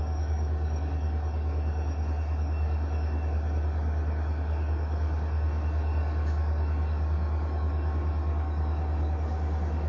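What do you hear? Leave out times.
EMD 16-645E3 turbocharged V16 diesel engine of a GP40-2 locomotive running close by with a loud, steady, deep throb, as the locomotive shoves a cut of covered hopper cars.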